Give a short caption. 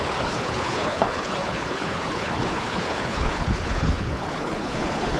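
Steady wash of ocean surf and wind blowing across the microphone.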